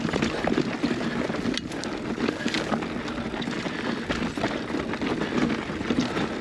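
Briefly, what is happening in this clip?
Full-suspension mountain bike rolling over rocky, gravelly dirt singletrack: a steady rumble and crunch of tyres on dirt and loose stones, with frequent clicks and rattles from stones and the bike.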